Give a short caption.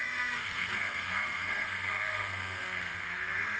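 Snowmobile engine running under throttle, its pitch rising and falling again and again as the rider works the throttle.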